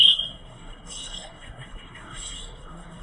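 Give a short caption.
Kutilang emas (black-crested bulbul, Pycnonotus melanicterus) singing: a short phrase of three loud, clear whistled notes.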